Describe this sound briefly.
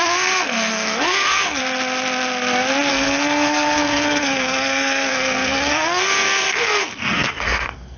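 135 mm FPV racing quadcopter's brushless motors whining, heard through the onboard camera's microphone, the pitch rising and falling with the throttle. The sound drops out briefly a few times.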